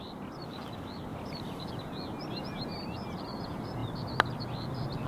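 Birds chirping continuously over a low rumble of wind. About four seconds in comes a single sharp click of a putter striking a golf ball. About a second later a few quick clicks follow as the ball drops into the cup.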